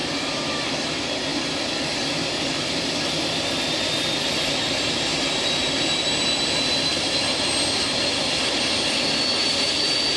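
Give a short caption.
Airbus H145 air ambulance helicopter's turbine engines running on the ground, a high whine climbing slowly and steadily in pitch as the engines and rotor wind up before take-off.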